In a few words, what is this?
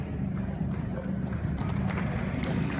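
horse hooves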